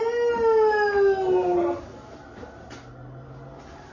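A woman's long, drawn-out exclamation of delight, a single held 'ooh' of about two seconds that falls slowly in pitch, as she opens a gift box.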